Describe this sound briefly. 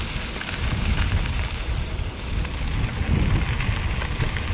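Mountain bike riding on a dirt trail: wind rumbling on the microphone and tyres crackling over loose dirt and gravel.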